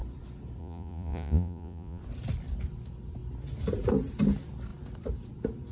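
Kittens clambering over a toy doll bunk bed and brushing against the camera: scattered light knocks, scrapes and rustling handling noise, busiest and loudest about four seconds in.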